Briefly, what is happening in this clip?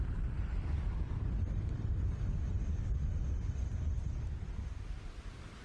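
Wind buffeting the microphone while cycling, a heavy low rumble.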